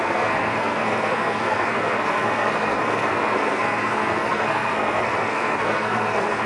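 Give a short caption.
Small ferry's engine running steadily, heard on board as a low, even hum under a steady rushing noise.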